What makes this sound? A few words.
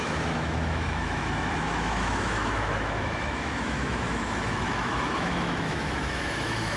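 fire engine siren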